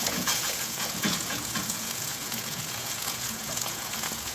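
Oil sizzling steadily under a stuffed, layered msemen flatbread frying in a hot, oiled pan.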